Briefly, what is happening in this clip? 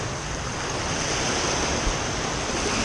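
Small waves washing up over a pebble shore and draining back.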